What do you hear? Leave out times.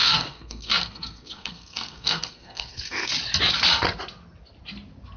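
A dog moving about on gravel on its leash: irregular crunches and scuffs.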